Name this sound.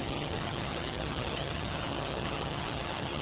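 wind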